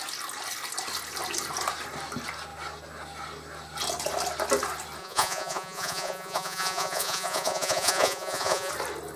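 Thin curry sauce being stirred in a saucepan with a slotted spatula as stock is added: soft sloshing of liquid with irregular scrapes and clicks of the utensil against the pan. A low steady hum starts about half a second in.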